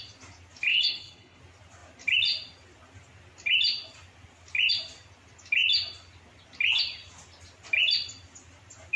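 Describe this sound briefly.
A prenjak calling.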